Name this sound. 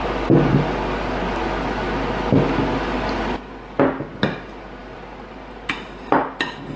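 dishes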